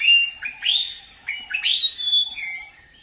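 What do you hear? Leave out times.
Many small birds chirping and twittering, a dense mix of short, sharp calls that rise and fall, over a faint steady high-pitched hum.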